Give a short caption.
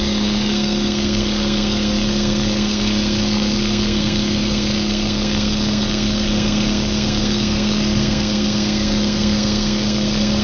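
Titan T-51 Mustang's Suzuki V6 engine with short stack exhausts running at a steady power setting in flight. It makes a constant, unchanging drone throughout.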